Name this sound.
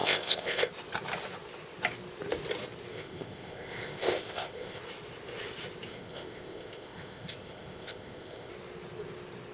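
Etch-A-Sketch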